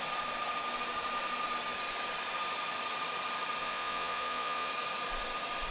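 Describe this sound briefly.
Several handheld leaf blowers running together: a steady rush of blown air that slowly fades.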